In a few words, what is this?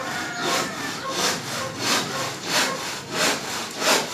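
scraping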